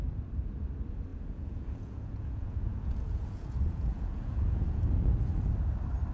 leipzig lindenau, lindenauer markt
am lindenauer markt. straßenbahnen und autos, im hintergrund schwatzende kinder.
Leipzig, Deutschland, 1 September 2011